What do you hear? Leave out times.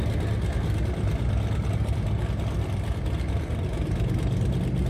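Drag-racing car engines running at a steady rumble.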